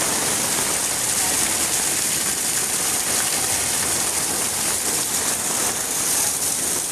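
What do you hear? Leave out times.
Torrential monsoon rain pouring down onto a paved lane, a dense, steady hiss.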